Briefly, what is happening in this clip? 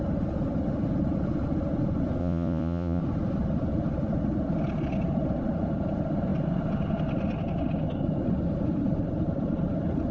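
Steady wind rush buffeting the camera microphone.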